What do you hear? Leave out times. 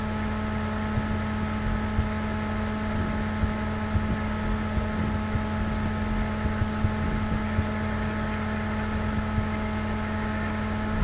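Steady cabin hum of a Japanese superconducting maglev train cruising at about 500 km/h: several fixed tones over a low rumble.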